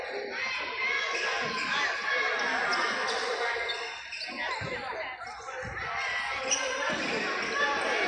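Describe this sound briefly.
A basketball bouncing on a hardwood gym floor during play, with indistinct voices of players and spectators echoing around a large gymnasium.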